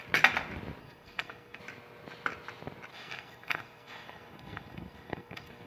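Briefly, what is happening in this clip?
Small clicks, taps and knocks of a spool of aluminum welding wire being handled and seated into a spool gun's plastic housing.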